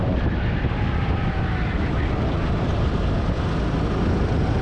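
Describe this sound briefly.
Go-kart engine running hard at racing speed, its pitch rising and falling as the kart accelerates and slows through the corners, under a heavy steady rushing noise of wind and track.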